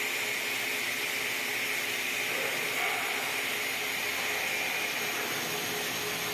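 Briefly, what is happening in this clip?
Toshiba TMD 13 CNC vertical boring mill running under power: a steady mechanical whirring hum with a high hiss, like a vacuum cleaner.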